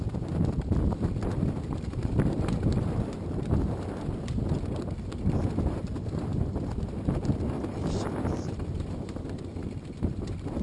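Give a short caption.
Strong wind buffeting a GoPro's microphone on the open water: a loud, uneven low rumble that surges and eases, with many small knocks through it.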